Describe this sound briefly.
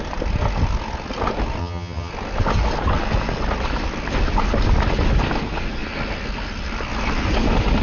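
Mountain bike descending a dirt singletrack: tyres rolling over dirt, and the bike's parts rattling with many short sharp clicks over bumps. Wind buffets the microphone with a steady deep rumble.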